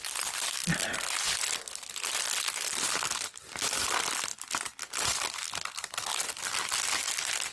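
Clear plastic wrapping crinkling as hands pull it off a strip of diamond-painting drill bags, in irregular spells with brief pauses.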